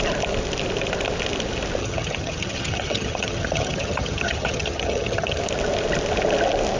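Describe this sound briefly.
Underwater ambience picked up by a submerged camera: a steady muffled wash of water that swells and fades, with many faint scattered clicks.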